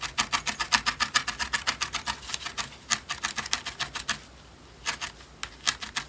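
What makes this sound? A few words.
felting needle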